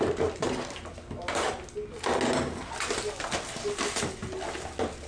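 Scattered handling noises: several short knocks and clicks with brief rustles, as of things being moved about on a table.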